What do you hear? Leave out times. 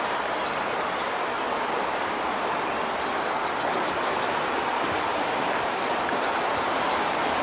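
Steady rush of flowing water.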